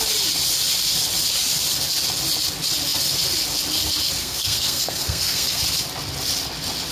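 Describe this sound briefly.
Plastic-gloved hand rustling and squishing raw chicken wings in a stainless steel bowl, with crinkling bursts over a steady background hiss and rumble.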